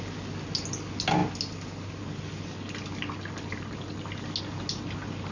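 Kandarappam batter deep-frying in hot oil in a kadai: a soft steady sizzle with scattered sharp pops and crackles, the loudest a little over a second in.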